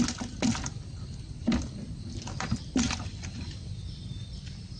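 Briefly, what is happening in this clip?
Slatted fish trap being shaken and knocked against a plastic bucket to tip the catch out.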